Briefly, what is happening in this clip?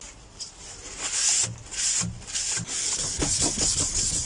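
Hand sanding a Damascus steel knife blade with P2000-grit sandpaper on a wooden block.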